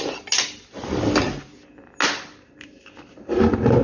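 Tools being set down and handled on a hard floor: a series of knocks and clatters, the sharpest a little past two seconds in and a short cluster near the end.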